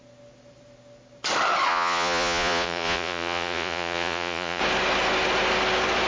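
Industrial diesel engine being auto-started by its controller: near silence, then the engine starts abruptly about one and a half seconds in and settles into steady running.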